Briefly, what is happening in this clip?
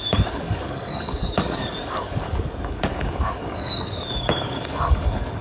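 Fireworks display.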